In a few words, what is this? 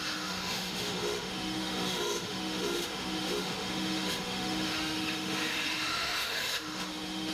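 wood lathe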